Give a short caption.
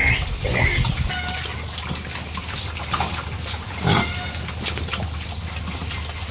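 Pen of young pigs grunting and squealing in short calls.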